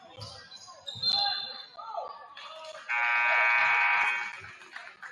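A referee's whistle blows once, sharp and high, about a second in, stopping play; then the gym's scoreboard horn sounds one loud, steady blast of about a second and a half.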